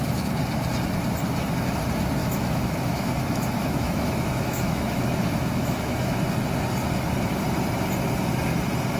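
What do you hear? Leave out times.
New Holland 8070 combine harvester running steadily under load while harvesting: a loud, unchanging drone of the diesel engine and threshing machinery.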